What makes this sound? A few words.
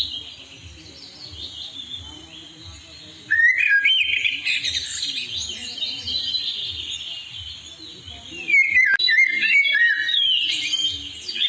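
parakeet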